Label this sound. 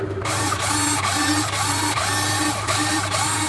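RC car motor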